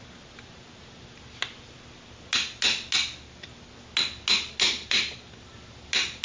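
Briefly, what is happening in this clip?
Light hammer taps on metal, driving out the pad retaining pin of a BMW motorcycle's rear brake caliper; each tap rings briefly.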